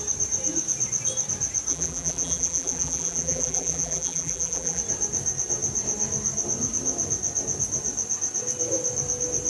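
A steady high-pitched trill, pulsing rapidly and evenly without a break, over faint room noise.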